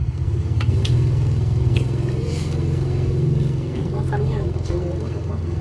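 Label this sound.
vehicle engine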